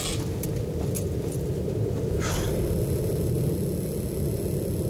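Steady low rumble of wind on the microphone, with a couple of soft brief rustles near the start and about halfway through; no shot is fired.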